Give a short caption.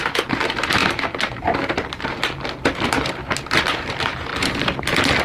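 Plastic packaging from a motherboard box being handled.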